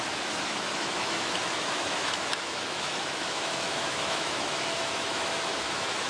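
Tap water running hard into a sink: a steady rushing that starts just after the beginning, with a single light knock about two seconds in.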